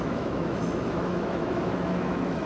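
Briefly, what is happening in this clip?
Vintage IRT Lo-V subway cars running through the station at speed: a steady, loud rumble of steel wheels on the track, with a few sharp clicks and faint high wheel squeals.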